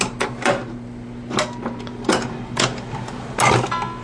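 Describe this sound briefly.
Webcor portable record changer being loaded by hand: a record clicking and knocking against the spindle and platter as it is set in place.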